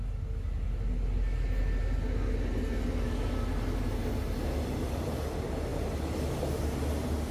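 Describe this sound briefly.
State Railway of Thailand passenger train coaches rolling along a station platform: a heavy low rumble with wheel and rail noise.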